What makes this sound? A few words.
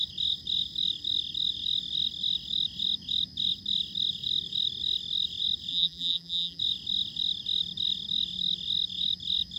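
cricket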